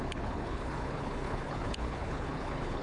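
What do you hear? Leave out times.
Steady, loud low rumble of outdoor background noise, with a few faint ticks.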